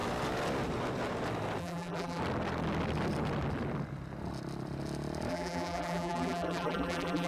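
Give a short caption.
KTM Duke's single-cylinder engine heard from onboard, its pitch climbing under acceleration and dropping off several times as the bike is ridden through corners on a track.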